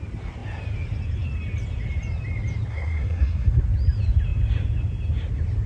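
Outdoor ambience: small birds chirping faintly over a low, steady rumble.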